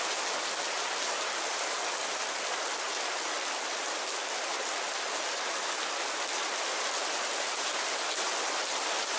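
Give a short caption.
Mild rain falling steadily on a roof and the ground, an even, unbroken hiss of drops with no let-up.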